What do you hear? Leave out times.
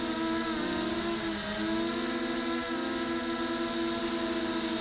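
Quadcopter's electric motors and propellers whining, heard close up from the quad's own onboard camera. The pitch changes with the throttle.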